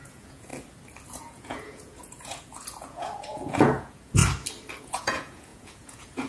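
Close-miked chewing of a French fry: soft wet mouth clicks and smacks, with a cluster of louder smacks about three and a half to four and a half seconds in.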